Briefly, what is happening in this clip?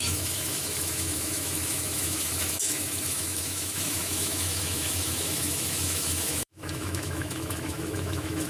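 Vegetable curry frying in an aluminium pot: a steady sizzle, with sharp scrapes and knocks as a metal spatula stirs it against the pot.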